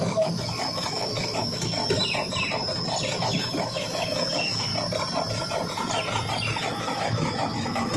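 Small electric ride-on tourist train running along paving, a fast even mechanical rattle with a steady high whine over it, and a few bird chirps about one and a half to two and a half seconds in.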